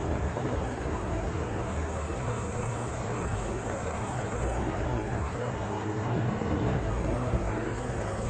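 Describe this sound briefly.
Steady rushing outdoor night ambience.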